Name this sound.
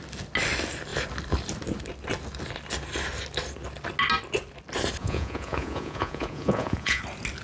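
eating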